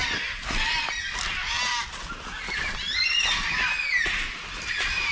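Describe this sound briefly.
Several wild birds calling over one another in harsh, squawking calls that sweep up and down in pitch, one after another throughout.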